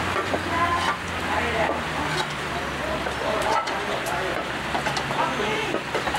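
Pilaf ingredients sizzling in hot oil in a large pot while being stirred, with scattered sharp knocks of the metal utensil against the pot.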